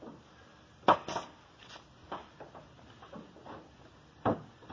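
Brief, scattered swishes and light scrapes of a towel being rubbed by hand over the polished aluminium skin of an Airstream trailer, a few seconds apart, the loudest about a second in. Otherwise near silence.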